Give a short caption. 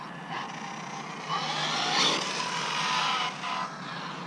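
Castle Creations Mamba Monster X brushless motor of a radio-controlled ARRMA Limitless car on a 4S battery, run without its sensor wire.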